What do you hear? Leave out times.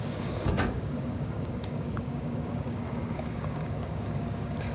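Rear-loader garbage truck compacting a load.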